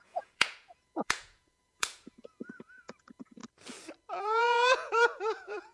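Men laughing hard, with three sharp slaps in the first half, then a long, high drawn-out cry of laughter followed by choppy bursts of laughter near the end.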